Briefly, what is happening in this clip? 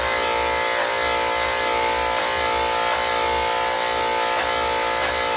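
Corded electric dog grooming clippers running steadily with an even hum as they clip a dog's body coat.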